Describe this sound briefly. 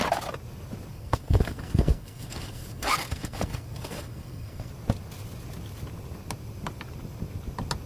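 Wooden spoon stirring napa cabbage and broth in a pan.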